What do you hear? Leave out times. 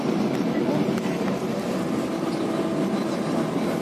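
Steady engine and road noise heard inside an intercity coach as it drives through a road tunnel.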